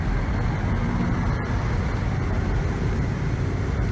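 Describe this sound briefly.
Steady city-street traffic noise from motorcycles and a bus passing at a crossing.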